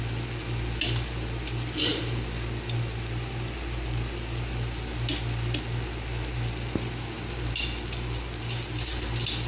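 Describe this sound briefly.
Metal tongs turning thin slices of marinated beef in a nonstick frying pan.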